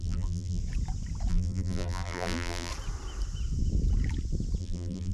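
Water splashing and lapping against the side of a canoe as a hooked rainbow trout is worked into a landing net, with a louder splash about two and a half seconds in. A low rumble of wind on the microphone runs underneath.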